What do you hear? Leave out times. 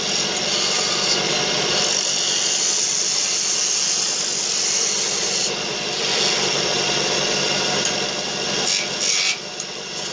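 A hand-held turning gouge cutting into wood spinning on a wood lathe, a steady hissing scrape over the low hum of the lathe's motor. The cut breaks off briefly a few times as the tool is lifted and set back on the wood.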